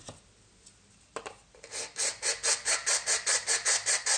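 Flat metal hand file rasping across a 3D-printed plastic part in quick back-and-forth strokes, about six a second, beginning about two seconds in after one short scrape. The filing is done to make tight-tolerance printed assembly pieces fit together.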